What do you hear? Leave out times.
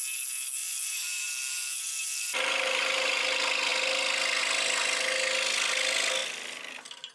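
Scroll saw with a Pegas No. 7 Modified Geometry blade running and cutting through half-inch wood, a steady rasping buzz.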